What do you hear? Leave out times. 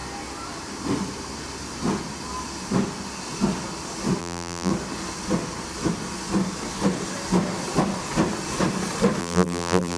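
GWR 4575 class small prairie tank engine 5572, running as L150, starting its train away.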